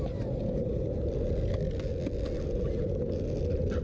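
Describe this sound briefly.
Skateboard wheels rolling over concrete in a steady low rumble, with a few faint clicks.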